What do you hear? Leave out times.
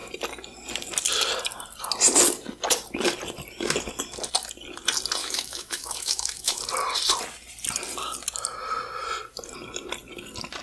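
Wet eating sounds of sauce-soaked fried chicken: biting and chewing with sauce squelching and dripping, a dense, irregular run of crackly clicks.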